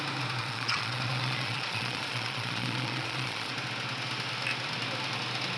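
A steady low machine hum under a background of noise, with a sharp click about half a second in and a fainter one later.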